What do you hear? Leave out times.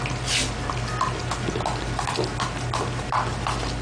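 Corgi puppy licking yogurt out of a plastic cup.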